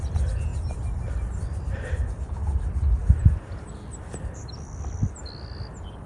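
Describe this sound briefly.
Low wind rumble on the microphone, with scattered short, high bird chirps.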